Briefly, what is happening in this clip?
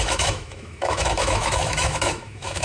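Carrot being grated by hand on a grater, with quick rasping strokes in three runs and short pauses between them.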